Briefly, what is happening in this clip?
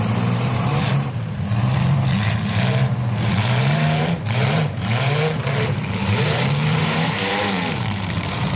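Several demolition-derby compact cars' engines running and revving at once, their pitches rising and falling as the cars push and manoeuvre in the mud.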